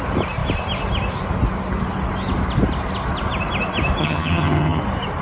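Low wind rumble on the microphone, with small birds chirping rapidly in short runs in the background.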